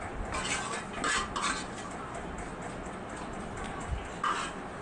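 A metal spoon scraping and clinking against a metal cooking pot a few times, the loudest knock near the end, as chicken pieces and gravy are spooned over cooked rice.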